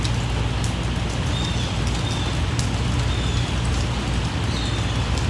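Light rain with scattered drips ticking, over a steady low hum, while a bird gives short, faint high chirps several times.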